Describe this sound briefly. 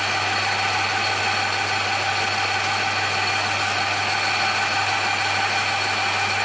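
Metal lathe running steadily while turning an aluminium bar into a piston blank: a steady hum with a constant whine from the motor and gearing under the cut.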